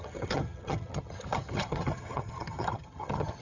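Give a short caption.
Plastic instrument cluster housing knocking and scraping against the dashboard as it is laid back into place by hand.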